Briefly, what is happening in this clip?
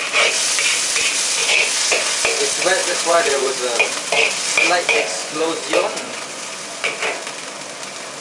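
Food sizzling in a hot oiled pan, starting abruptly and loudly as it goes in.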